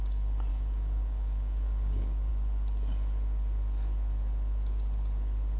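A few faint computer mouse clicks, scattered and some in quick pairs, over a steady low hum.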